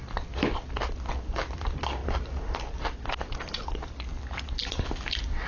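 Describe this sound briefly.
Close-miked chewing of tandoori chicken.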